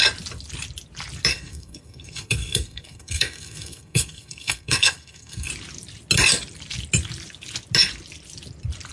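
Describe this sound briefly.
Metal fork and spoon clinking and scraping against an oval ceramic plate while tossing fettuccine, working butter, grated cheese and pasta water into a creamy sauce.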